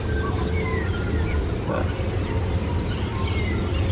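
Bush ambience: a low steady rumble with scattered short bird chirps, and one brief sound about one and a half seconds in.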